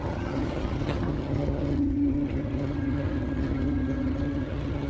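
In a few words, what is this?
excavator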